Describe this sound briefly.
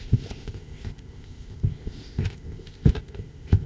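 A steady low hum runs throughout.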